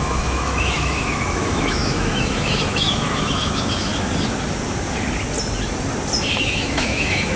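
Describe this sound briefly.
Several wild birds calling and chirping in short scattered calls, with a few quick downward-sliding whistles, over a steady outdoor hiss.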